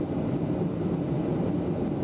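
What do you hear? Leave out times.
Steady cabin noise of a Boeing 737-8200 in flight, heard inside the cabin at a window seat over the wing: the even, low rush of its CFM LEAP-1B engines and the airflow over the fuselage.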